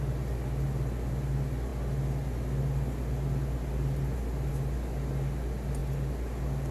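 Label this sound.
hum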